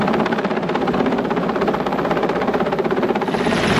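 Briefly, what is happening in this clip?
Mi-8 helicopter's rotors and turbine engines running steadily with a continuous drone and hum. The sound changes abruptly several times.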